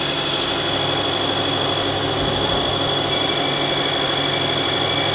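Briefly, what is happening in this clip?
Mazak CNC lathe running with its spindle at about 2,000 rpm while tool 2, a VBMT turning insert, profiles the bar's outside diameter. The sound is a steady high whine over even machine noise.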